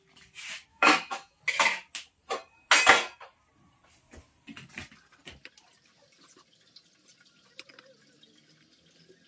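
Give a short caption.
Metal pots, bowls and utensils clattering and clinking with water splashing and dripping, as dishes are washed.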